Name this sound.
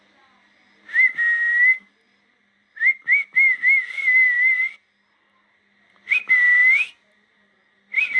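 parakeet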